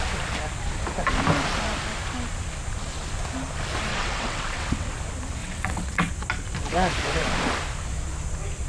Sound effects > Human sounds and actions
250821 071557 PH fisherman removing fishnet from bangka
Fishermen removing fishnet from a Bangka. I made this recording in the morning, in Tacligan (near San Teodoro, Oriental Mindoro, Philippines), while fishermen were removing a fishnet (with some fishes inside) from their Bangka, which is a small wooden outrigger canoe. In the background, sea waves, cicadas, some birds, and sounds from the surroundings. Recorded in August 2025 with a Zoom H5studio (built-in XY microphones). Fade in/out applied in Audacity.
village, fisherman, people, fishnet, morning, fishermen, soundscape, men, voices, fish, atmosphere, Tacligan, birds, cicadas, children, fishing, Philippines, field-recording, boat, Bangka, sea, beach, fisher, waves, ambience